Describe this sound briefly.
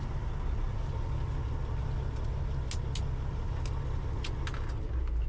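Truck engine running steadily with a low rumble, warmed up to operating temperature.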